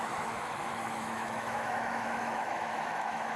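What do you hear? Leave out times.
Steady road traffic noise from vehicles passing on a busy multi-lane road, with a low engine hum underneath.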